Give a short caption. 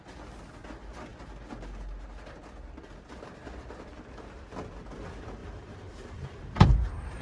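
Rain falling steadily on a van's windscreen and roof, heard from inside the cab.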